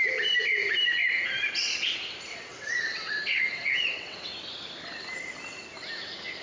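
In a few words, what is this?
bird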